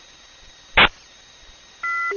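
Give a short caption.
Touch-tone telephone keypad dialing: a fast run of about ten short two-note beeps.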